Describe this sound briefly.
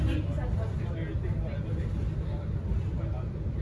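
Cabin sound of a MAN NL323F (A22) single-deck diesel bus on the move: steady low engine and drivetrain noise with road noise.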